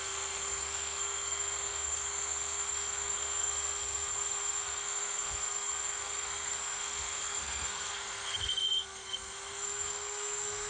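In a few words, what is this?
power tool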